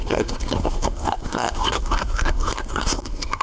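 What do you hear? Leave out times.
Close-up biting and chewing of white khadi/shale stone clay bars: a dense run of crisp crunches and crackles, with wet mouth sounds between bites.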